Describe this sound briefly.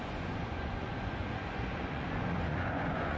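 Boeing 757-24A(PF) freighter's jet engines at takeoff power through the takeoff roll and climb-out.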